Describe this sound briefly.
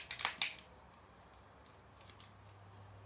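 Plastic bottles handled on a tabletop.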